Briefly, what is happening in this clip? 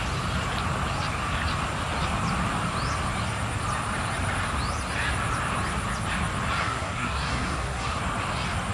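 A large flock of birds calling, many short calls overlapping without a break, over a steady low rumble.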